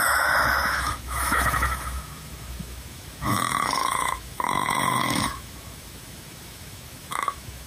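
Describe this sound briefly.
Snoring.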